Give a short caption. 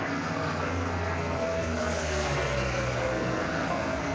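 NASCAR Cup Series race cars' V8 engines running laps in practice. They make a steady, dense drone whose pitch slowly rises and falls as the cars move around the track.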